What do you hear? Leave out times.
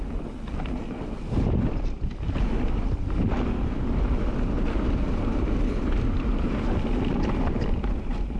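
Mountain bike riding fast down a dirt and gravel forest trail: tyre noise and the bike rattling over bumps, with wind on the microphone.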